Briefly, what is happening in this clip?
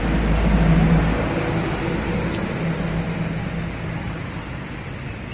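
Steady hiss of rain, with a truck driving past on the wet road.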